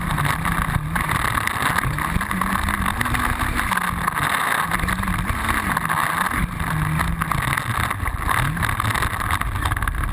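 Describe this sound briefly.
Yamaha Banshee ATV's two-stroke twin-cylinder engine running under way, its pitch rising and falling with the throttle, dropping briefly a few times when the throttle is shut.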